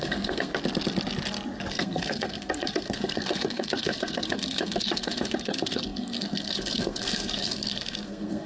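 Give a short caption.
Utensils and dishes clinking and clattering.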